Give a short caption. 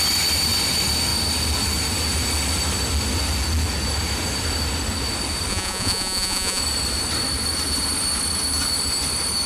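A freight train of side-tipping dump wagons rolling past slowly, its wheels squealing with several steady high-pitched tones over the rolling noise as the train slows.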